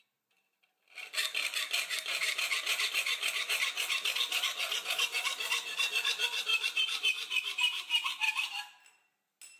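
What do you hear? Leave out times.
Hand file rasping in rapid back-and-forth strokes across the point of a flat metal throwing star clamped in a bench vise, filing its edge.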